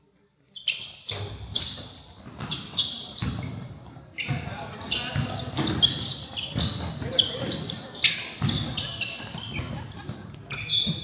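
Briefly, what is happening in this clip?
Basketball game in an echoing gym: a ball bouncing on the hardwood floor amid players and spectators calling out.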